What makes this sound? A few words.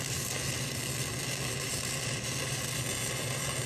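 welder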